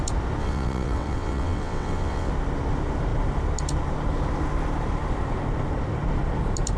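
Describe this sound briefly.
Wind rumbling on the microphone of a moving motorcycle, with the engine running underneath, as vehicle horns honk several times.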